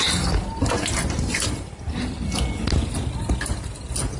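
Pink slime being squeezed and kneaded by hand, giving faint, irregular sticky squishes and clicking pops.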